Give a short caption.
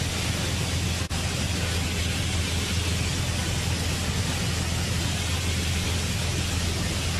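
Piper light aircraft's piston engine and propeller droning steadily in the cabin, with a constant airflow hiss over it.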